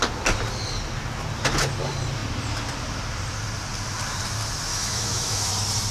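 A few sharp clicks, the loudest about half a second in and another pair near two seconds, over a steady low hum.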